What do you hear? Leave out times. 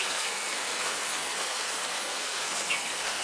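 Shallow, rocky river rushing steadily over stones, with small birds chirping now and then above the water noise.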